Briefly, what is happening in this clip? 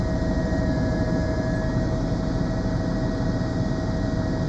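Steady machine hum with several held tones, picked up on an open live-broadcast microphone.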